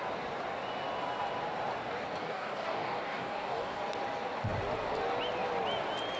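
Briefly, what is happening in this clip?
Ballpark crowd murmuring steadily, with scattered voices.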